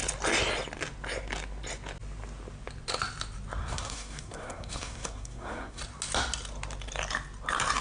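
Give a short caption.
Close-miked eating: a person biting into and chewing food, heard as a string of sharp, crisp crunches and wet chewing clicks.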